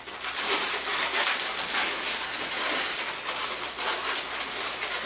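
Gray 260 latex modelling balloon squeaking and rubbing under the fingers as it is twisted by hand into a pinch twist, with many short squeaks one after another.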